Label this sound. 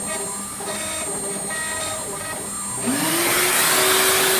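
vacuum cleaner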